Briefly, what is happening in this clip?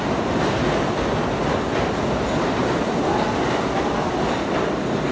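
R68A subway train pulling out of the station.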